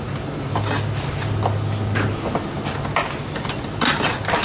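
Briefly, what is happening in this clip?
Oyster shells clicking and knocking against a shucking knife and a wooden cutting board as oysters are opened.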